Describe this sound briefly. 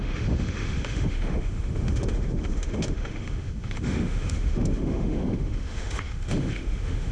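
Downhill mountain bike running fast down a dry dirt-and-gravel trail: steady wind rush over the camera microphone and tyre rumble on loose ground, with frequent sharp clicks and rattles from the bike as it bounces over stones.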